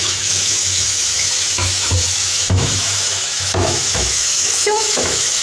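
Tap water running steadily and splashing onto the plastic dust container and pleated filter of a Midea VCC34A1 bagless vacuum cleaner as they are rinsed clean, with several sharp knocks of the plastic parts being handled from about one and a half seconds in.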